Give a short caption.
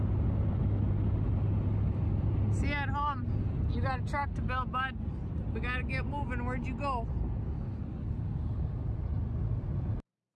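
Steady road and engine rumble inside a car's cabin at highway speed.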